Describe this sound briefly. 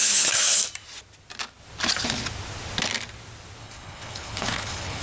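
Clicks and plastic handling knocks as a Polaroid SX-70 Alpha 1 is loaded with a film pack.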